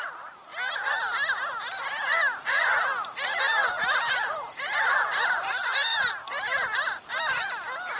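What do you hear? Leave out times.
A flock of gulls calling, many cries overlapping in a continuous chorus that swells and eases.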